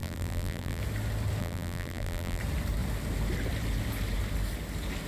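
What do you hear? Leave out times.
Plough dredger's engine heard across the water as a steady low rumble while it tows through the channel, mixed with wind buffeting the microphone.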